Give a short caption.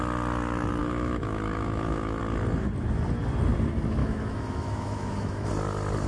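Husqvarna Vitpilen 701's single-cylinder engine running on the move, heard from the bike, its pitch changing in steps several times.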